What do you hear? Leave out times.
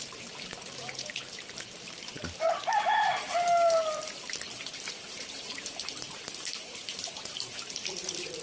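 Steady rain falling on a muddy dirt road and its puddles: an even hiss dotted with drip ticks.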